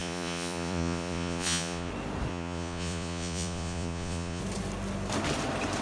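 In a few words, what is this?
machinery hum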